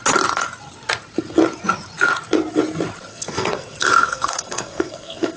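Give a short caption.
Crunching and chewing of broken baked-clay pipe pieces coated in a creamy paste, close to the mouth.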